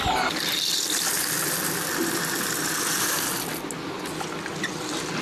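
Water poured into a steel bowl of red lentils to soak them: a steady pour lasting about three seconds, then fading away.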